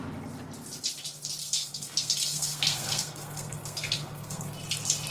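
Shower running: water spraying from a handheld showerhead and splashing in an uneven hiss, with a low steady tone underneath.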